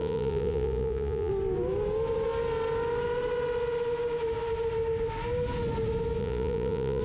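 7-inch FPV quadcopter's Emax Eco II 2806.5 motors spinning HQ 7x3.5x3 three-blade props, a steady whine that dips in pitch about two seconds in as the throttle eases, then holds. A rough rushing noise runs underneath, as heard from the onboard camera's microphone.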